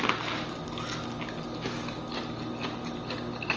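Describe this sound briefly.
Close-miked eating sounds from someone working through a seafood boil: chewing and biting.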